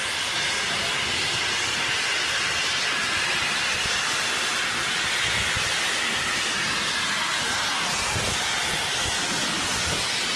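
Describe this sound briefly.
Steam escaping from the Flying Scotsman, an LNER A3 Pacific steam locomotive, in a loud, steady hiss.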